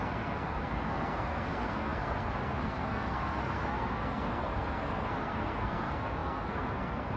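Steady, even hum of distant road traffic.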